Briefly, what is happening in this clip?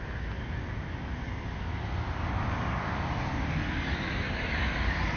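Road traffic: a steady low rumble.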